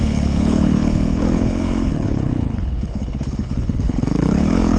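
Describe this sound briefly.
Yamaha YZ450F single-cylinder four-stroke motocross bike engine revving hard, heard onboard while it is ridden around a track. Its pitch climbs and falls again and again as it is shifted and throttled.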